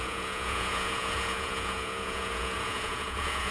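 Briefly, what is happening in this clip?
Lambretta scooter's AF Rayspeed Rapido 225 two-stroke engine running at a steady cruise, its pitch rising and falling gently with the throttle, under a heavy rush of wind on the microphone.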